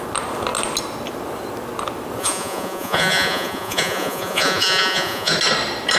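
Metal hardware clinking and clicking against the steel plow frame as the worm-drive lift motor is fitted to its mount: a few separate sharp ticks at first, then a denser run of clinks from about halfway through.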